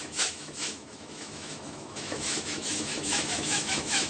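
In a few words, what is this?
balloon pump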